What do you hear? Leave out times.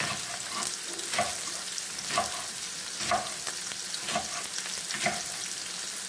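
Chopped onion, garlic and tomato sautéing in oil in a nonstick pan.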